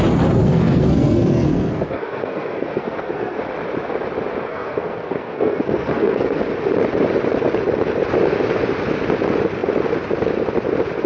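A loud intro sound cuts off about one and a half seconds in, giving way to wind buffeting and crackling on a rider's microphone while riding a Yamaha XMAX 300 scooter.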